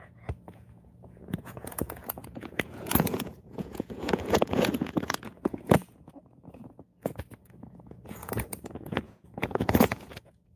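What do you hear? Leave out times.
Handling noise from a camera being moved and repositioned on its stand.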